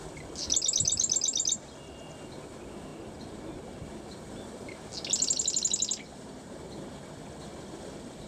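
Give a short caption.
Marsh wren singing.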